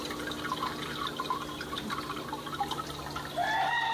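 Water trickling and dripping steadily as the powerhead-driven bucket filter returns water into the turtle tank, over a low steady hum. Near the end a rooster starts a drawn-out crow.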